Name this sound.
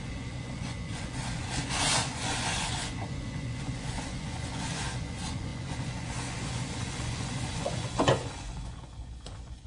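pouring liquid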